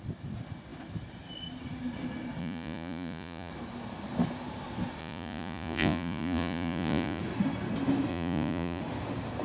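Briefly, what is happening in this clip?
Regional passenger train hauled by a Trenitalia E464 electric locomotive rolling past.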